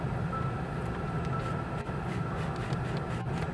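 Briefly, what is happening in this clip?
Car interior on a rainy drive: a steady low rumble of the car running, with faint scattered ticks of raindrops on the windshield.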